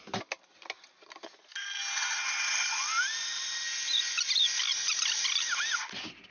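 Countertop jug blender mixing protein pancake batter. It starts about one and a half seconds in, its motor whine rising in pitch as it spins up, runs steadily for about four seconds, then cuts off. Before it starts there are a few knocks and clicks as the jug and lid are handled.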